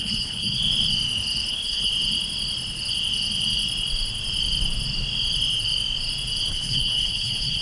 Refuge Krevatia, Μπαρμπαλά, Dion, Greece - Late night mountain insects